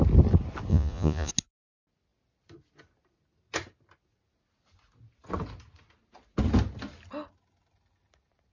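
Loud rustling and footstep noise from walking on a paved path, cut off abruptly about one and a half seconds in. Then an electric kettle's switch clicks once, and a fridge door is pulled open with a couple of dull thuds.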